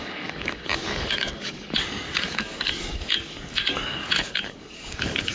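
Irregular clicks and light clatter of small hard objects being handled.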